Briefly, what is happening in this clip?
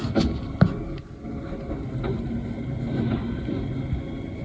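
Mack automated side-loader garbage truck running while its hydraulic arm lifts a wheeled bin, tips it into the hopper and lowers it again.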